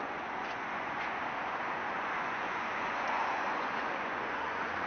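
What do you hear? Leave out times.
Road traffic noise that swells to a peak.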